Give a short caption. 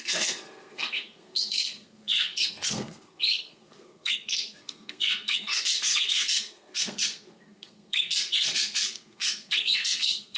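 A flock of pet budgerigars chirping and chattering in short irregular bursts of high-pitched calls.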